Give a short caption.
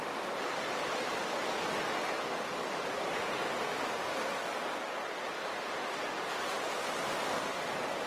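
Baltic Sea surf on a sand beach: a steady rush of small waves breaking and washing up the shore, swelling now and then as a wave breaks.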